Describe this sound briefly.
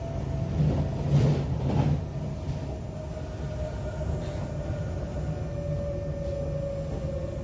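Inside a Z20500 double-deck electric train's motor car running at speed: a steady low rumble from wheels and motors, with a traction whine that slowly falls in pitch.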